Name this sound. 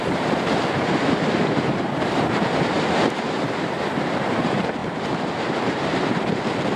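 wind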